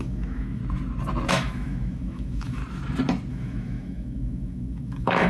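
Sharp plastic clicks and taps from a Motorola flip phone being handled with its back open while its battery is worked loose: one loud click about one and a half seconds in, a few faint ones, and two strong clicks near the end.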